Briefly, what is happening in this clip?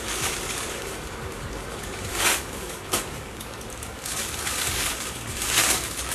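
Plastic bubble wrap and a thin plastic bag crinkling and rustling as they are handled and pulled off a camera body.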